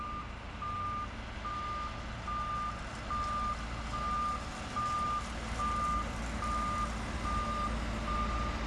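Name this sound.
track machine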